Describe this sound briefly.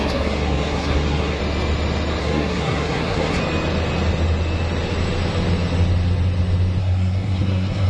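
Cabin noise of a single-engine turboprop on the ground, a steady engine and propeller drone heard from inside.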